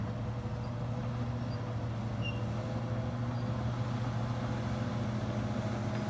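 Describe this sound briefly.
Heavy diesel engines of a mining front shovel and a crawler bulldozer running hard, the engine note dipping and recovering several times as the dozer pushes rock.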